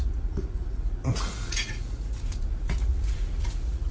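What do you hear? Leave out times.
Clear plastic bag crinkling and rustling as a PSA-graded card slab is slid out of it, with scattered light hard-plastic clicks as the slab is handled and stood up, over a steady low hum.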